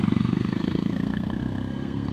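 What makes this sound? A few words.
motorcycle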